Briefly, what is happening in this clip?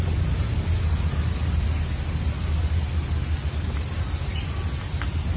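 Steady low rumble with insects droning at one constant high pitch over it and a few faint bird chirps.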